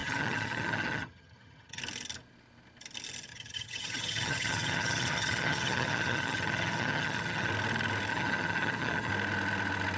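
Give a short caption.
Wood lathe spinning a cherry wood bowl while a turning gouge cuts into it. A steady hum.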